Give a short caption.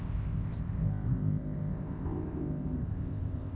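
Road traffic passing: steady engine and tyre noise from cars on the street.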